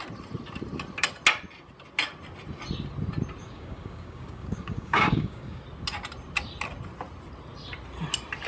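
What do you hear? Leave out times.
Hand tools clicking, clinking and knocking against metal as the timing belt tensioner on a diesel engine is pushed down and tightened. The clicks come at an irregular pace.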